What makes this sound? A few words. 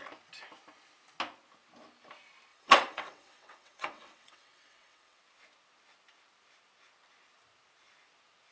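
pulley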